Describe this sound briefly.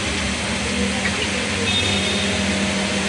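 National NV-G200EM VHS recorder's mechanism running with its video head drum spinning, a steady motor whir.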